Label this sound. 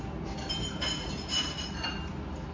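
slurping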